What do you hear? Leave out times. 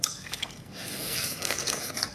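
Close-up eating sounds of a person biting and sucking on a marinated shrimp: wet, hissy slurping with sharp clicks of the shell.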